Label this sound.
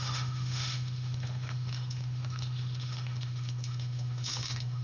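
machine hum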